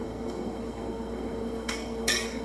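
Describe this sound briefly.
A ladle clinking against a pot and a ceramic bowl as soup is served: a few sharp, briefly ringing knocks.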